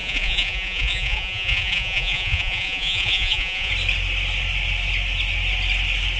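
A shed full of young chicks peeping all at once, a dense steady chorus of high chirps, over a low steady hum. Near the end a single high, level whistle-like tone holds for almost a second and is the loudest sound.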